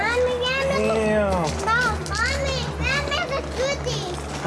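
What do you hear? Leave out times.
Excited, high-pitched vocal squeals and exclamations from several people, overlapping, with no clear words, over a steady low hum.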